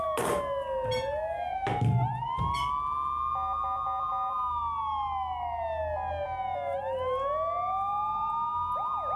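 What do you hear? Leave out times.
Police siren wailing.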